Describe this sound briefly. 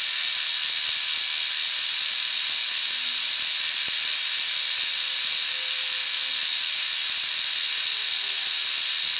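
Milling machine cutting 316 stainless steel plate with a quarter-inch end mill.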